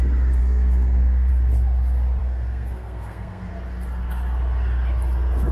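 Low, steady engine rumble from an ice cream truck idling at the curb, with street traffic behind it.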